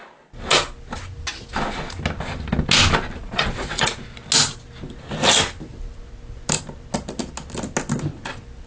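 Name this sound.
magnetic balls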